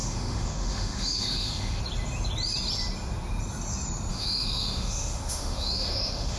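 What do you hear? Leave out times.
Open-air ambience: a steady low rumble.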